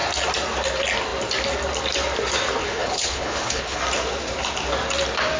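People eating rice and fish curry with their hands from steel plates: fingers mixing the wet rice and mouths chewing make soft wet squelches and irregular little clicks, several a second.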